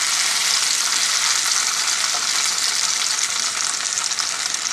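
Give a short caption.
Folded potato tacos, dipped in red chile sauce, frying in oil in a nonstick skillet with a steady sizzle.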